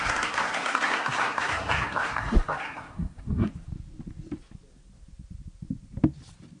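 Audience applauding, dying away about three seconds in. Then scattered light knocks and a sharp click of papers and a microphone being handled at a wooden lectern.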